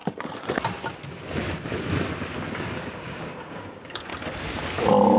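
Cardboard and packing being handled during an unboxing: a few light knocks, then faint rustling. Near the end comes a loud squeaky groan, like foam packing rubbing as the heavy unit is worked out of the box.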